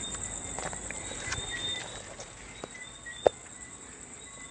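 Crickets chirping steadily in the background, with a few faint handling clicks and one sharp click about three seconds in.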